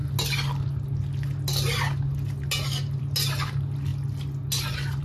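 Metal spatula stirring a coconut-milk vegetable stew in a wok, scraping the metal pan in about five strokes roughly a second apart, over a steady low hum.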